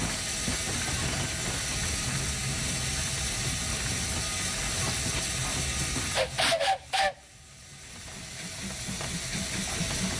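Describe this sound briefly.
1915 Orenstein & Koppel steam tram locomotive running along the line: a steady rumble of wheels on rail under the hiss of steam.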